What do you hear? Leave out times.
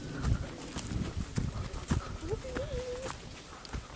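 Footsteps through dry fallen leaves on a dirt path, a quick run of short scuffs and crunches, with faint, indistinct voices of other people walking along.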